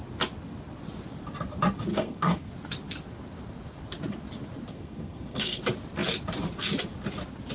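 Short bursts of ratcheting clicks from a hand tool being worked during furniture assembly, with a few scattered knocks and clicks in the first half. The loudest bursts come as four quick runs a little past the middle.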